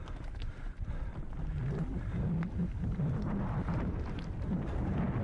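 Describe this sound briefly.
Wind buffeting the camera microphone while a mountain bike speeds down a gravel forest trail, with a steady low rumble from the tyres and frequent sharp rattles and knocks as the bike runs over stones and roots.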